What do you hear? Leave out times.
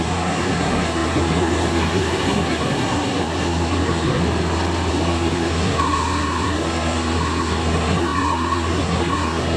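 Bobcat S530 skid steer loader's diesel engine running steadily as the machine drives over gravel.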